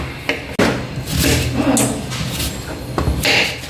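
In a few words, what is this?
knife chopping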